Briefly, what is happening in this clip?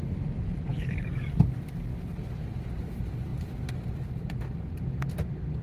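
Car driving, a steady low rumble of engine and road noise.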